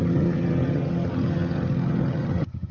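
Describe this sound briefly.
Yamaha R15's single-cylinder engine running loud through an aftermarket silencer while riding.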